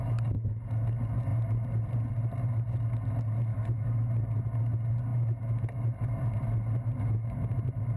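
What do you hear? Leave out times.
Steady loud low rumble of a bicycle riding over wet pavement, heard through a handlebar-mounted GoPro Hero 2's sealed housing as road vibration and wind noise, easing briefly a couple of times.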